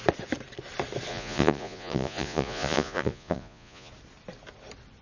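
Handling noise: a satin heatless curler and its packaging rustled and crinkled inside a cardboard box, a run of small crackles and taps that dies down after about three and a half seconds.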